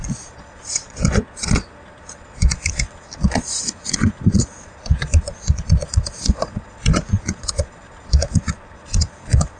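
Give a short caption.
Typing on a computer keyboard.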